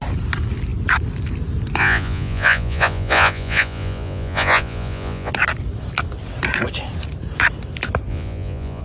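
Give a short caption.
A metal spoon clinking and scraping against a cast-iron skillet as chunks of meat in gravy are stirred. The clicks are sharp and irregular, over a steady low rumble.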